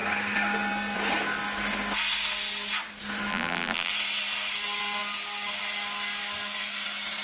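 Aluminium-profile 4-axis CNC processing centre running, its spindle machining an aluminium window profile: a steady hum under a hissing cutting noise. The sound changes abruptly a few times.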